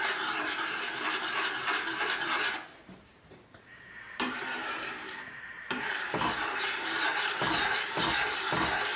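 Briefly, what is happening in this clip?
Metal spoon stirring and scraping around a stainless steel pot of milk pudding (budyń) as the starch-thickened milk sets, with sharp clinks of the spoon against the pot now and then.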